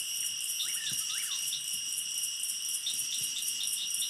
Recorded with a pair of DPA 4060s and a Marantz PMD661
TX, USA, 31 May